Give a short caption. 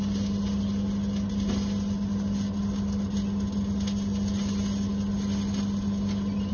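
Victron Multiplus 3000/12 inverter charger humming steadily under heavy load, about 1.7 kW drawn from a 12 V lithium battery bank by an inverter stick welder.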